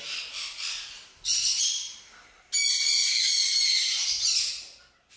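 Lovebirds giving shrill, harsh calls. There is a short burst about a second in, then a longer stretch of overlapping calls from about two and a half to four and a half seconds in.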